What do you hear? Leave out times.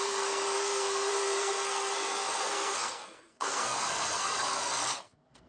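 Ryobi plunge router running at speed as it cuts freehand through a clear roof panel. It is a steady, loud noise that stops and starts several times, with short quieter gaps holding a few knocks.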